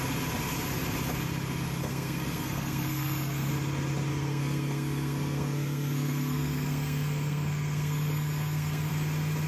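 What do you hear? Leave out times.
Duramax diesel with a single-turbo setup, heard from inside the cab while pulling a fully loaded three-car wedge trailer: the engine drones under load while a high turbo whistle climbs as the turbo spools. The whistle drops back and climbs again several times.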